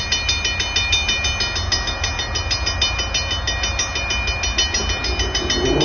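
Train rumbling low and steady, over an even, rapid high-pitched pulsing. Near the end a train horn starts to sound, sliding up and settling into a steady chord.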